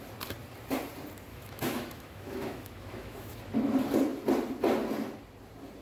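Paper french-fries bag crinkling in several short bursts as it is handled and fries are pulled out, loudest in a cluster about three and a half seconds in.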